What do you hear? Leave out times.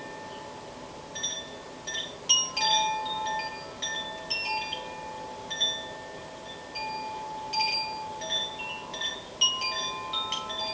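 Handheld cylindrical wind chime, held up and gently swayed, ringing with an irregular scatter of light strikes whose overlapping tones hang on and fade.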